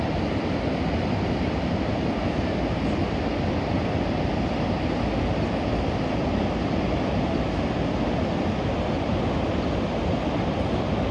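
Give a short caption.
Steady rush of river water pouring over a wide low weir, one even unbroken noise.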